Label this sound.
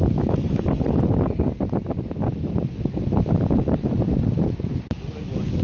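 wind noise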